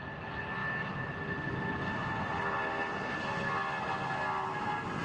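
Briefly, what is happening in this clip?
Boeing 757-200's twin jet engines at takeoff power as the airliner rolls down the runway and lifts off past the camera.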